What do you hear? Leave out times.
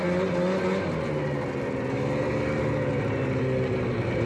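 Snowmobile engine running under way, its pitch rising and falling with the throttle.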